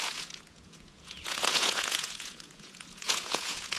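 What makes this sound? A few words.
footsteps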